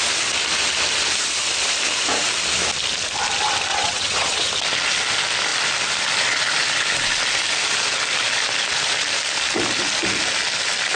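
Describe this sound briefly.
Hot oil sizzling in a pan of frying tilapia.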